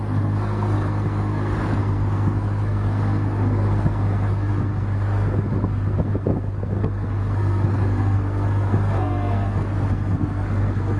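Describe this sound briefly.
A motorboat's engine running steadily underway with a low, even hum, with wind buffeting the microphone.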